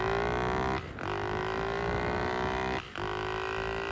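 110cc pit bike engine fitted with a racing carburettor and velocity stack, pulling hard: the engine note climbs steeply and then holds high. It is broken by two brief drops in sound, about a second in and again about three seconds in.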